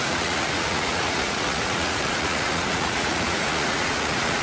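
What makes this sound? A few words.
water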